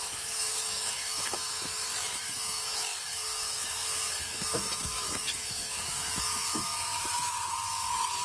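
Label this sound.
sheep clipper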